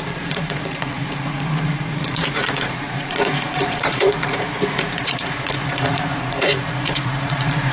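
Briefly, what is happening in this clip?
Small plastic clicks, taps and rattles from a Nikon SB-800 Speedlight's casing and internal parts being handled and worked apart by hand, with a low steady hum underneath.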